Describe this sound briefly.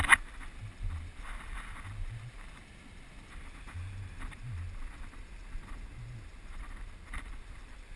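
Camera handling noise while someone walks through undergrowth carrying it: irregular low thumps of footfalls and jostling.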